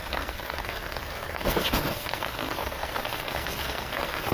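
Steady rain falling on a tarp and tent, an even patter with scattered drops, and a single sharp tap about four seconds in.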